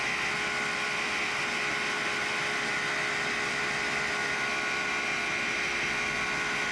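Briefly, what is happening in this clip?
Diamond parting wheel on a vintage Cincinnati tool and cutter grinder, spinning at about 4,500 rpm, cutting through thick carbide, with a shop vacuum running alongside. It is a steady machine whine with a high tone.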